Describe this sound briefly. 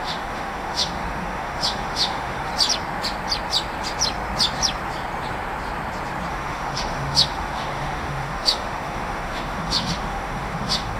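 Small songbirds chirping.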